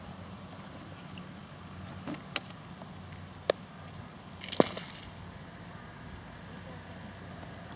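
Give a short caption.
Putters striking golf balls on a green.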